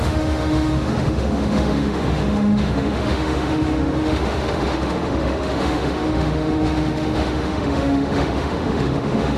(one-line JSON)
{"title": "Riesaer Str., Dresden, Deutschland - Kältekonzert", "date": "2014-01-25 22:02:00", "description": "Window panes in former print shop vibrate during a concert by Jacob korn", "latitude": "51.08", "longitude": "13.73", "altitude": "116", "timezone": "Europe/Berlin"}